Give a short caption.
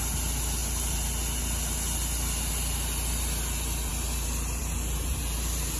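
An 8 GPM pressure washer runs steadily while its wand sprays water in a continuous hiss.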